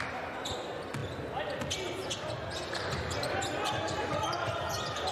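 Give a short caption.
Hall ambience at a basketball game: a steady hum of spectator voices with scattered sharp knocks of a basketball bouncing on the hardwood court.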